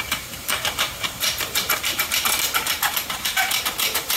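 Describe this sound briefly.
Metal squeeze-handle flour sifter being worked over a cake.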